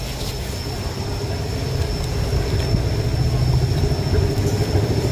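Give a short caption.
Low engine rumble of a passing vehicle, growing steadily louder as it approaches.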